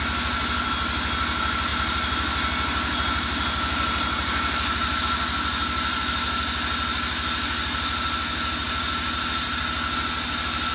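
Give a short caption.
Belt-driven sawmill band saw running steadily while wooden slabs are fed through it. It makes a constant drone with a steady high whine over it.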